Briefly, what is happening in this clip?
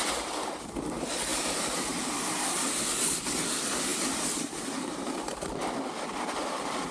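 Snowboard running downhill over groomed, packed snow: a continuous rough scraping rush of the board's base and edges on the snow, with scattered short knocks as it rides over bumps.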